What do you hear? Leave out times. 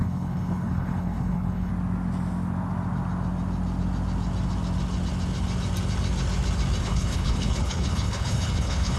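Crows cawing.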